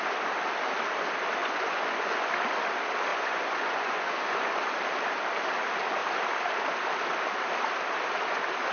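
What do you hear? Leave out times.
Shallow rocky stream running over stones: a steady, even rush of water.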